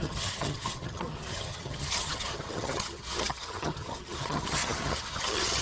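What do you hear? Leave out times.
Dirt bike moving slowly down a steep rocky slope thick with dry leaves: leaves crunching and scattered knocks of the tyres and bike on rocks.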